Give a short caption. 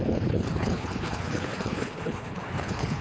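Wind rushing over the microphone of a moving electric bicycle, with city street traffic beneath it.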